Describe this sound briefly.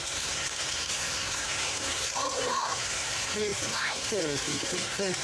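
A wooden outhouse burning as a large open fire, a steady rushing noise of flames with no break. A steady low hum runs underneath.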